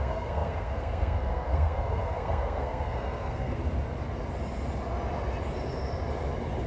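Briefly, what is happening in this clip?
Container freight train wagons rolling past close by, a continuous deep rumble and rattle of steel wheels on rail. Thin high-pitched wheel squeal rises over it in the later part.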